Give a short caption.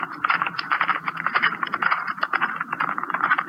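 Horse hooves galloping.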